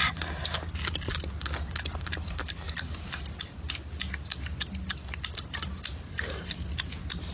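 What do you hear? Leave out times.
Chewing and crunching of fried snake pieces, close up: a steady run of small crisp clicks as the meat and bones are bitten and picked apart.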